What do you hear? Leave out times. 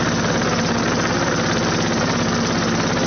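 Briggs & Stratton single-cylinder lawn mower engine running steadily at a constant speed, just after being pull-started with a new flywheel key fitted.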